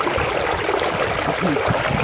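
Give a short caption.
Steady rushing hiss of flowing water.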